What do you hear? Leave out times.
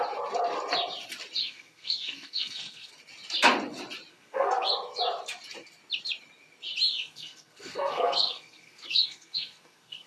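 Young chickens settling on a roost, peeping and chirping almost without pause, with lower soft calls now and then and a few wing flaps and thumps as birds shift on the perch.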